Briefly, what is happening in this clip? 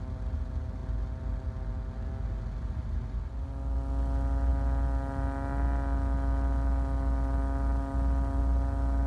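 Propeller airplane engine in flight, heard as a loud steady drone over wind rush.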